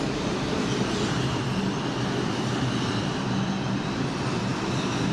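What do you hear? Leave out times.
R142 subway train pulling into an underground station.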